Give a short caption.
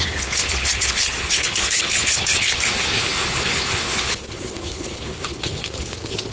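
Steak pieces sizzling and spattering in hot oil in a cast iron skillet, with dense crackling and many sharp pops.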